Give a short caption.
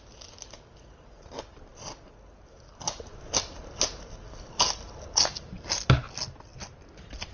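Close-up eating sounds.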